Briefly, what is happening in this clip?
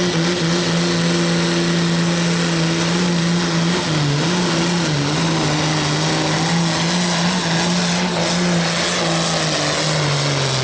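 Turbocharged International Harvester pulling tractor's diesel engine running flat out under load as it drags a weight-transfer sled.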